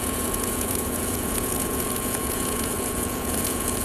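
Shielded metal arc welding with a 3/32-inch 7018 electrode at 80 amps on steel pipe: the arc crackles steadily and evenly as the fill pass is carried uphill.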